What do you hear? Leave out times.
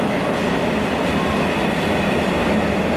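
Freight train of tank containers on flat wagons rolling past, a steady rumble and clatter of wagon wheels on the rails.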